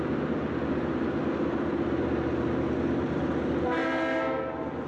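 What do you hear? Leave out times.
Two EMD GP38-2 diesel locomotives, each with a 16-cylinder 645 engine, working hard at full throttle (notch 8) upgrade with a heavy freight. The steady engine drone grows louder as they approach.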